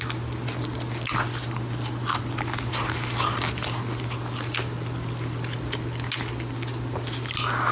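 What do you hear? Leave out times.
A person chewing and biting frozen pizza close to the microphone: irregular crunches and clicks, over a steady low hum.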